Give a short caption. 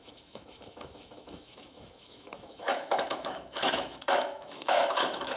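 Workshop handling noise as a test rig of steel tube and drill is put together: quiet scattered knocks.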